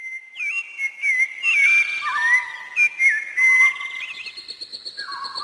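Several whistles blown over one another, their tones sliding and wavering up and down, with patches of rapid trilling. A steady, high trilling whistle comes in about four and a half seconds in.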